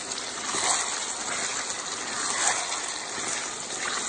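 Chicken stir-fry in a sticky sauce sizzling and bubbling in a nonstick wok as it is stirred with a spatula, a steady hiss with a few gentle swells.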